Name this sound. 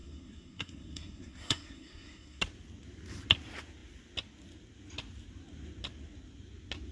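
clicks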